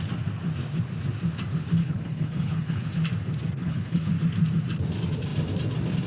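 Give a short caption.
Steam-hauled goods train running past close by: a steady low rumble of the wagons with rail clatter.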